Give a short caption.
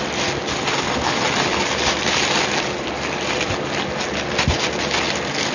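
Pink tissue paper rustling and crinkling in irregular handfuls as a child's hands crumple it and dig through a cardboard box.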